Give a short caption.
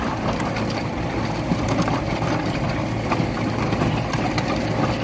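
Tractor engine running steadily while pulling a five-row hoeing cultivator, its shielded blades scraping through dry soil between crop rows with many small crackling clicks of clods and stones.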